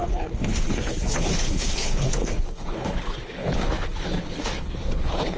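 Mountain bike riding down a dirt trail strewn with dry leaves: tyres rolling and crunching, with frequent clicks and rattles from the bike over bumps. Wind buffets the camera microphone with a steady low rumble.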